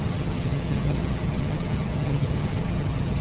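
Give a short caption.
Steady in-cabin road noise of a car driving on a rain-soaked highway in heavy rain: a deep rumble of tyres and engine under a hiss of rain and spray.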